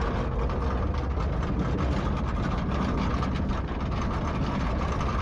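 A motor vehicle's engine running steadily with a heavy low rumble, overlaid with constant small rattles and clicks.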